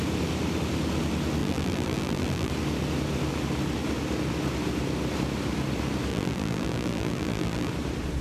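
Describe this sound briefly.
Avro Shackleton's Rolls-Royce Griffon V12 piston engines running at ground idle, driving contra-rotating propellers, with a steady drone.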